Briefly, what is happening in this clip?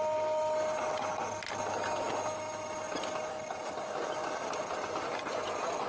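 Electric motor and gear drivetrain of a 1/10-scale RC crawler whining as it crawls, with tires grinding over loose dirt and rock.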